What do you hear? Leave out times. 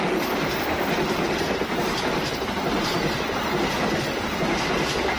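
Diesel-hauled passenger train passing close by fast.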